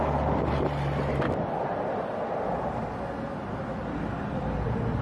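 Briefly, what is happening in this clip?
Wind blowing on the microphone outdoors over a steady low hum.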